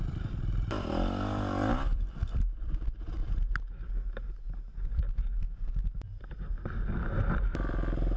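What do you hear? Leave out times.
Yamaha 250 dirt bike engine revving in rising and falling surges.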